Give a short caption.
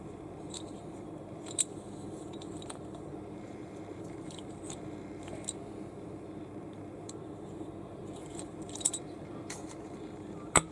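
Wooden toy locomotive and its wheels handled against plastic toy-train track: scattered sharp clicks and knocks, growing busier as it is set on the rails.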